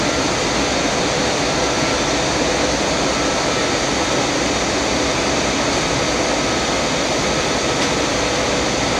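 Steady cabin noise inside an Airbus A319 jetliner in flight after takeoff: the even rush of airflow and jet engines, with a faint steady hum beneath it.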